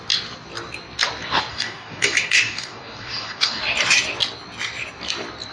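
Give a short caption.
Forks clicking and scraping on stainless steel plates at irregular intervals, with chewing and noodle slurping.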